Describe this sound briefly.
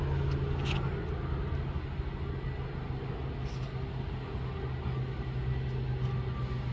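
Ryobi 20-inch brushless battery push mower running while cutting grass.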